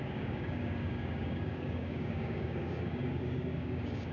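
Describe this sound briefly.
Claas Arion 650 tractor's six-cylinder diesel engine droning steadily, heard from inside the cab while it rolls and compacts grass silage, its note shifting a little as the load changes.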